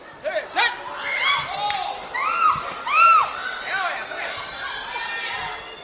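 Several voices shouting short calls that rise and fall in pitch, overlapping one another over faint background chatter, with a single sharp knock about two seconds in.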